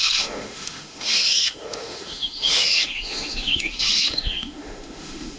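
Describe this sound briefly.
Fly line being stripped in by hand through the rod guides while playing a hooked trout.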